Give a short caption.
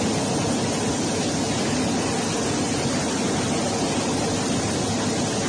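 Navy helicopter hovering low over the sea: a loud, steady roar of its turbines and rotor that does not let up.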